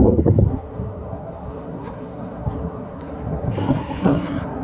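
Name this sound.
wind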